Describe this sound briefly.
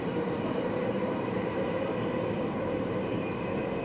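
Train running, heard from inside the driver's cab.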